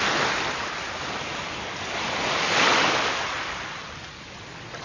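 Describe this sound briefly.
Sea waves washing onto a beach.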